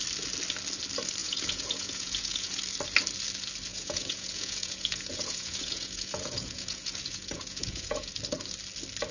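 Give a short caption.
Sfenj dough deep-frying in hot oil in a nonstick pan, a steady high sizzle.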